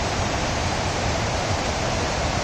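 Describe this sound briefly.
Steady, unchanging rush of falling water.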